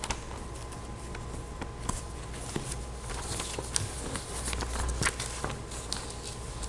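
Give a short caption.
Sheets of paper being handled and flipped, with irregular rustling and scraping as pages slide over one another on a desk.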